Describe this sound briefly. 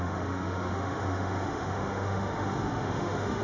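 Road traffic with a motor vehicle engine running close by.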